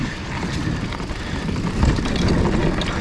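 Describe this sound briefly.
Mountain bike being ridden over loose sand and tree roots: a steady rumble of tyre and rushing-air noise, with the bike clattering and rattling over bumps throughout.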